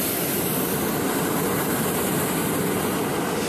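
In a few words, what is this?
balloon burner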